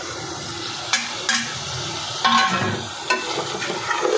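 Steel spoon clinking and scraping against a steel plate and a steel cooking pot as chopped okra is tipped into a frying chicken masala and stirred, with a steady sizzle beneath. About five sharp clinks stand out from the scraping.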